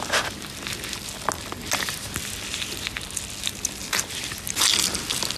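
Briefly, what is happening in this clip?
A lemon squeezed by gloved hands, its juice dripping through a paper filter into a plastic bucket, with scattered drips, squelches and small clicks.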